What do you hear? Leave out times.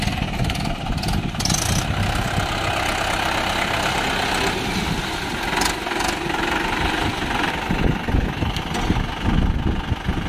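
Swaraj farm tractor diesel engines running, the level rising and falling.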